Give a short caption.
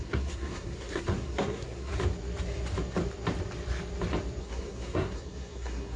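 Paper towels pressed and patted onto boiled pork ribs on a plate: soft, irregular crinkles and dabs, over a faint steady hum.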